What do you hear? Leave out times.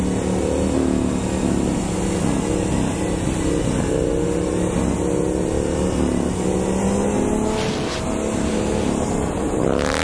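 Sport motorcycle engines running at road speed under wind rush on a helmet camera. The engine note rises and falls with the throttle.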